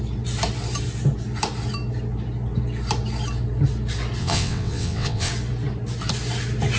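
Kitchen knife cutting Roma tomatoes, the blade knocking down through the fruit in about half a dozen short, sharp taps at uneven intervals, over a steady low hum.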